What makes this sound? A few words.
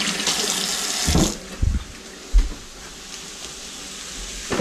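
faucet and frying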